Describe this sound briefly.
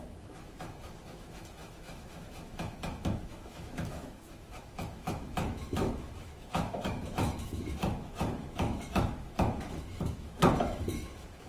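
A wide chisel pushed by hand, paring thin shavings off the cheek of a tenon in fairly dry wood.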